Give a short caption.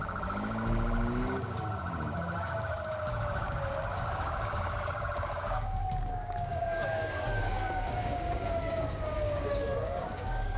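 Loud emergency vehicle sirens, more than one sounding at once, with wailing tones that rise and fall.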